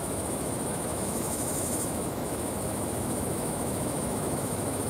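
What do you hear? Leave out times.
Crickets trilling steadily at a high pitch, faint.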